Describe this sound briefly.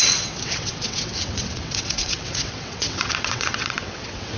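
Clear plastic tube of small plastic beads being handled and opened.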